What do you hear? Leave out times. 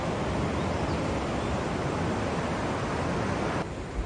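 Floodwater of a swollen river rushing steadily below a bridge.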